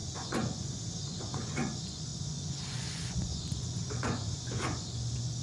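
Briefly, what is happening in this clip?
A steady high-pitched chorus of insects, broken by a scattering of short clicks and taps from a plastic bubble wand and bottle being handled.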